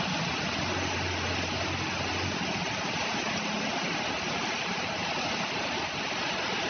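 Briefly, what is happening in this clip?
Steady hiss of heavy rain over road traffic wading through floodwater.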